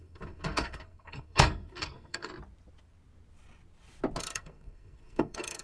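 Ratchet wrench clicking in short bursts as the trailer hitch's mounting bolts are tightened, with one sharper metal knock about one and a half seconds in.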